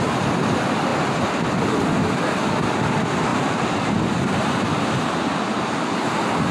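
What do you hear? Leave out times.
Lake surf washing ashore, with gusty wind buffeting the microphone.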